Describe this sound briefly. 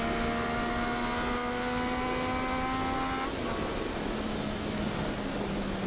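Triumph Street Triple 675's inline three-cylinder engine running at highway speed, with wind noise.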